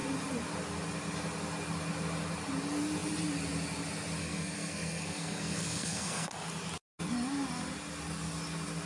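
A steady low machine hum with an unchanging pitch, with a sharp click about six seconds in and a brief dropout just after it.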